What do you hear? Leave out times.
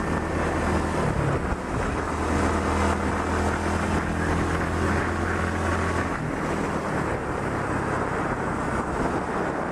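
Motorbike engine running under the rider.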